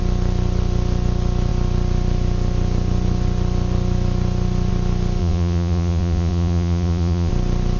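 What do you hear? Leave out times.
Steady electrical hum with an even hiss, the background noise of a VHS recording that has been copied several times. No sound of the screwdriver or the mechanism can be heard.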